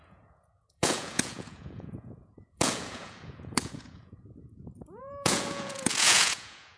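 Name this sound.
fireworks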